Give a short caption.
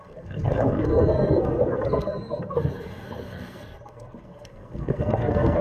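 Scuba diver breathing through a regulator underwater.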